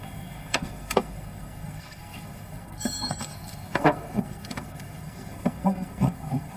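Metal hand tools clicking and knocking against the brake hose fitting and each other as a brake-line wrench is brought to the joint, with one short metallic ring about halfway through. A steady low hum sits underneath.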